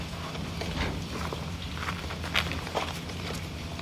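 Young gray squirrels' claws scratching and tapping on a cotton shirt as they scramble and climb on a person, a few short irregular clicks and scrapes, loudest about two and a half seconds in.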